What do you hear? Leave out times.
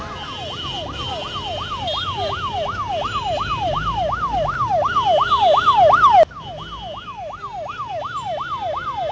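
Ambulance siren wailing in a fast, even rise and fall, over the rumble of road traffic.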